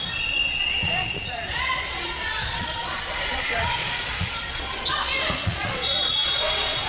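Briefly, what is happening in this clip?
Volleyball rally in a reverberant gym: the ball is struck with sharp smacks several times over a steady hubbub of players' and spectators' voices.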